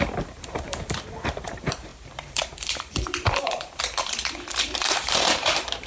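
Smartphone packaging handled close to the microphone: crinkling and rustling with scattered small clicks and taps, loudest about four and a half seconds in.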